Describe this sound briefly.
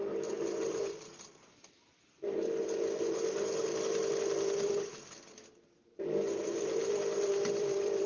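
Domestic sewing machine stitching in three runs.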